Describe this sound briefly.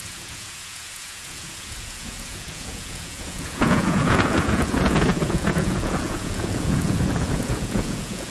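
Steady rain with thunder.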